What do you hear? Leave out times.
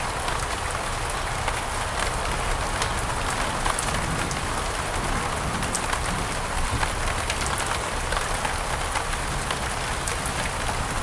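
Steady rain falling on several kinds of surfaces, a dense patter of drops with scattered individual drip clicks.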